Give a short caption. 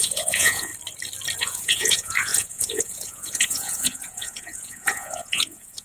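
Fish pieces frying in oil in a clay pot: a faint sizzle with many small pops and crackles, and now and then the click of a metal spatula as the pieces are turned.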